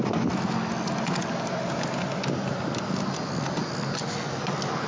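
Keys jangling and clicking as a key is tried in a minivan's door lock and does not fit, a few sharp clicks a second or so apart, over the steady low hum of an idling engine.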